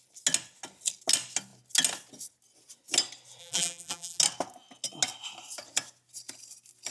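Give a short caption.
Stiff old rubber hoses being twisted and worked off the Toyota secondary air pump's fittings: irregular clicks, knocks and rubbing of hose, plastic and metal parts.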